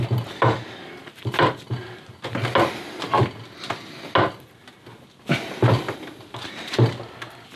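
Old cast-iron bench vise being handled and its handle bar worked: a string of irregular metal clunks and knocks, about one a second, with light rattling between them.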